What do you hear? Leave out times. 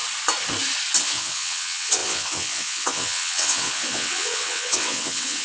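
Pumpkin and potato pieces sizzling in oil in a metal kadai as a steel spatula stirs them.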